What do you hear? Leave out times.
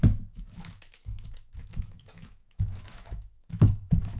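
Packaging crinkling and tearing, with dull thunks of cardboard being handled, as trading-card boxes and packs are opened.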